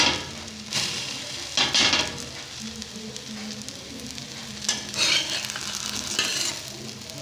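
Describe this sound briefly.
Flat metal spatula scraping against a black griddle pan (tawa) as an omelette is lifted and turned, with frying sizzle underneath. The scrapes come in short bouts.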